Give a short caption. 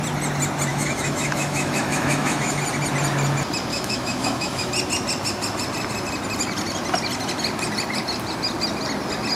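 Great spotted woodpecker nestlings begging from inside the nest hole: a continuous, fast, high-pitched chatter of repeated calls.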